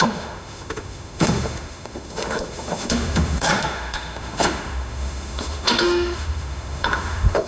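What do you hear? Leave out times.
Hand tools clicking and clanking on metal in scattered knocks while working on a car's front suspension.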